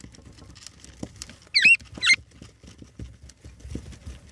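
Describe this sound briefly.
Eastern rosellas in the nest give more than a dozen short, sharp, high chirps at irregular intervals, over the scuffling and scratching of their feet on nest debris and boards.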